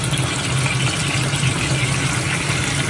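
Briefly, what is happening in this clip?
Tuna slices sizzling as they fry in hot oil in a pan.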